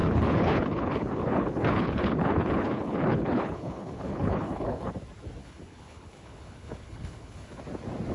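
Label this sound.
wind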